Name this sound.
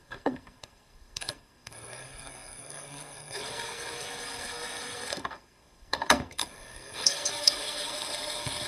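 power screwdriver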